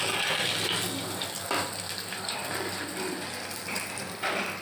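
Bread slices deep-frying in hot oil, a steady sizzle that is strongest in the first couple of seconds. A single sharp metal clink from the slotted spoon against the pan comes at about one and a half seconds in.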